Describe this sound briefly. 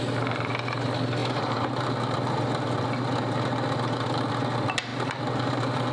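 Benchtop drill press motor running with a steady hum while a 1/4-inch bit is fed down to drill holes in a wooden frame piece.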